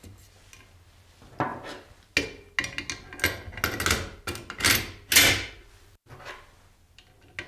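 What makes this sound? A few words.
rifle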